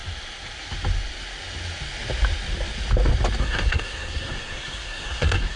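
Whitewater rapid rushing around an inflatable raft, with water slapping and splashing against the hull in irregular thumps that come thicker from about half a second in.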